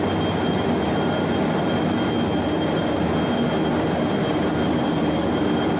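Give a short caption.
Dryer section of a large copy-paper machine running: a loud, steady machinery whir with a thin, constant high-pitched whine over it.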